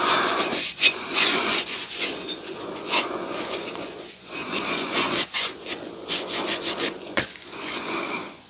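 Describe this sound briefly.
A cloth rag wiping oil over a steel Snow & Nealley axe head held in gloved hands.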